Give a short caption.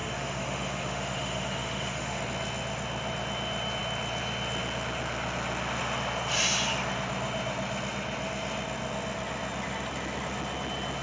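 Norfolk Southern diesel-electric freight locomotives, an EMD SD70ACe and a GE Dash 9, running under power as the train starts to move, with a steady low engine drone.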